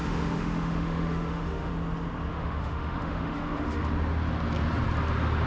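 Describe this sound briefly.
Low, steady rumble of a motor vehicle engine running, its tone drifting slowly in pitch.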